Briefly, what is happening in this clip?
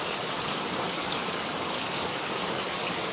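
Steady rain falling, an even hiss of many drops with no breaks or thunder.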